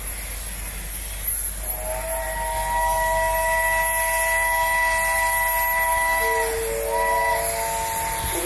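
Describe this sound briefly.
Steam locomotive standing with a steady hiss of steam.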